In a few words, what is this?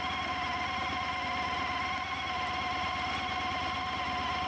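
motorcycle engine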